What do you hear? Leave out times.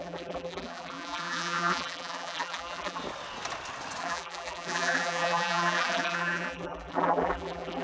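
Enduro dirt bikes riding past one after another, their engines revving up and down as they work through the course.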